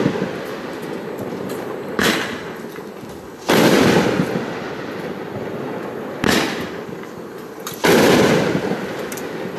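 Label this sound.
firework cake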